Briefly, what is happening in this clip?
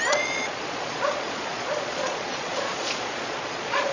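An animal barking in short, repeated yelps over a steady rush of water. Brush rustles and twigs snap close by.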